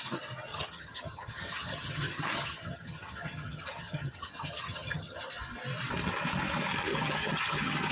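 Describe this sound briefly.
Water from a free-flowing warm-water borehole gushing in a steady stream from a curved metal pipe and splashing into a stone basin pool.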